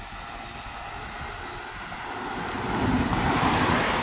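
Wind rushing over the microphone with road noise while riding a road bicycle on a street, growing louder around three seconds in.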